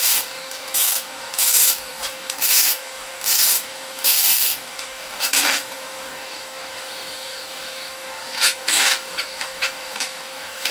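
Arc welding tacks on steel plate: about six short bursts of welding, each about half a second and roughly a second apart, then a sharp knock halfway through and a few shorter bursts and clicks near the end.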